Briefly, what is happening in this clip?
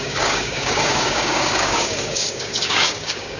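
A fire tender's engine running steadily.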